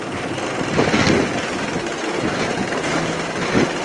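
Bicycle rolling along a paved path, a steady rolling noise.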